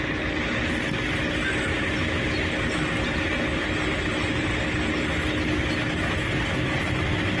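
Two coupled Czech class 753.7 diesel locomotives approaching, not yet close: a steady diesel engine drone with a low rumble that grows slowly louder. A single short click comes about a second in.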